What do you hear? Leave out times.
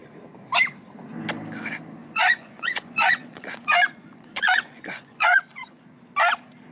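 Hunting dog yelping repeatedly in bramble scrub.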